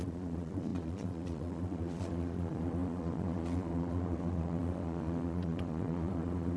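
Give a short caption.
Steady low rumble of street background noise, with scattered faint clicks.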